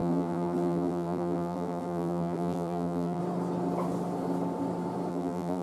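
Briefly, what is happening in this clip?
Shinano Railway 115 series electric train rolling slowly past along the platform: a steady hum at a fixed pitch that fades gradually.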